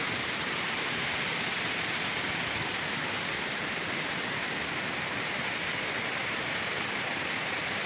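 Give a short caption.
Steady rushing roar of monsoon waterfalls and running water pouring down the hillside.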